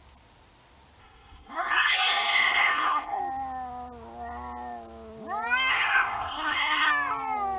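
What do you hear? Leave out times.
Two cats yowling at each other in a standoff, the drawn-out caterwaul of a territorial threat display.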